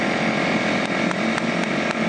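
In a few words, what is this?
small engine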